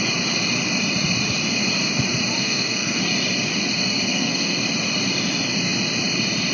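Late-summer night chorus of crickets and other insects: a steady, high-pitched sound in several overlapping pitches that goes on without a break.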